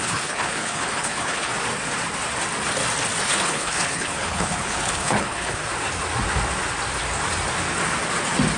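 Tap water running and splashing into a metal bowl as bunches of fresh greens are rinsed under it. One sharp knock about halfway, the loudest sound, and two smaller knocks near the end.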